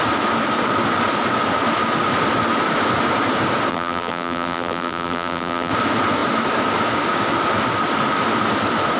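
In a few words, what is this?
rain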